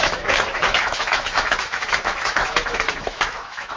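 Audience applauding in a room, many hands clapping at once, the clapping thinning out and fading near the end.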